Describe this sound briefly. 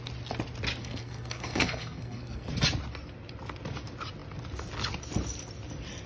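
Maine Coon kittens scampering and wrestling on a fleece blanket: soft scuffling and patter with scattered light thumps.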